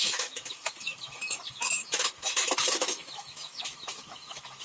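Chickens clucking in the background, with a few loud noisy scrapes and clatters, the loudest right at the start and more about two to three seconds in.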